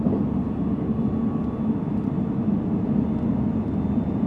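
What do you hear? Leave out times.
Running sound inside a JR Central 313 series 300-subseries electric train under way: a steady rumble of wheels on rail, with faint motor and inverter tones that rise slowly in pitch as the train gathers speed.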